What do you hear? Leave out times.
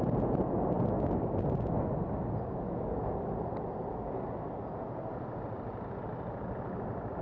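Wind rushing over the microphone of a bicycle-mounted camera as the bike rides along, mixed with road traffic.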